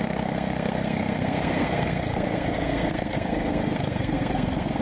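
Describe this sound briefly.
Briggs & Stratton 5 hp single-cylinder flathead engine with an open header exhaust, driving a go-kart under load.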